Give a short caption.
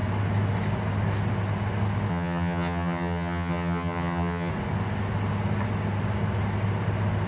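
Steady low machine hum with an even rushing noise over it, like a running fan or motor, and a few faint clicks.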